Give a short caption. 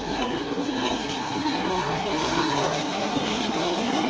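Open-wheel modified race cars' engines running hard around a short oval.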